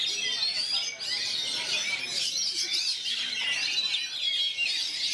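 Many caged oriental magpie-robins singing at once, a dense overlapping chorus of fast whistles, trills and chatter that never breaks.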